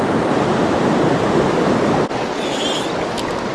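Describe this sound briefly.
Steady rush of river current flowing over rocks close to the microphone.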